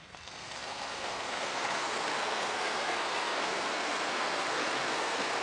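A steady, even hiss that fades in from silence over about two seconds, then holds level.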